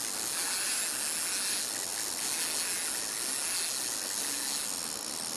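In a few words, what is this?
sound effect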